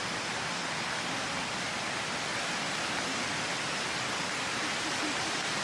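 A steady, unbroken rushing hiss, even from low to high pitches.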